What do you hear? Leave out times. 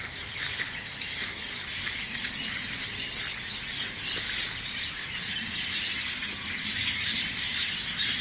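A flock of budgerigars chattering in an aviary.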